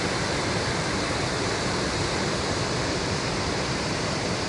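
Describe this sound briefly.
Waterfall with heavy flow cascading over a wide rock ledge.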